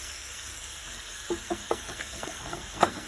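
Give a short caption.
Picada sauce sizzling in a pan while a wooden spoon stirs it, with repeated scrapes and taps of the spoon against the pan: the vinegar, white wine and cognac just added are reducing, cooking off their alcohol.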